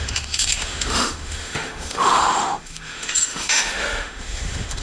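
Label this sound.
tools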